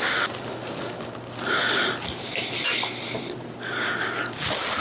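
A man breathing heavily a few times between tasks, with two light clicks about halfway through; the longest and loudest breath comes near the end.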